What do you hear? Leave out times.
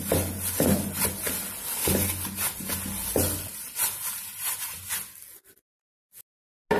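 Gloved hands punching down and kneading risen yeast dough in a plastic bowl: crinkling of the plastic gloves, soft squishing and irregular thumps and knocks against the bowl. The sound drops out abruptly several times.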